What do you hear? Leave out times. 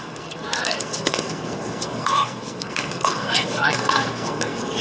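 Pickleball rally.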